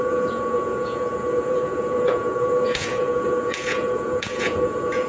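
Arc welding on a steel railing post: short hissing bursts of the welding arc, several in quick succession from about halfway in, over a steady whine.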